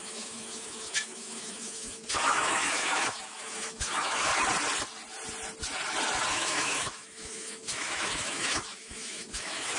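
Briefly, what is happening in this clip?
CNC plasma torch cutting 14-gauge hot-rolled steel sheet.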